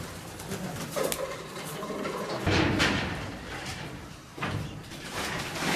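Racing pigeons cooing in a loft, amid steady rustling and light clicks, with a louder rustling stretch about two and a half seconds in.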